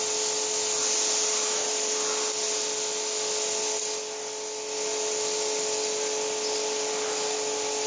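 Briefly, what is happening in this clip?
Kärcher 140-bar electric pressure washer running under load.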